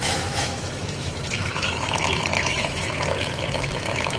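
Boiling water poured in a thin stream into a pot of chicken roast masala, a steady splashing trickle that begins about one and a half seconds in.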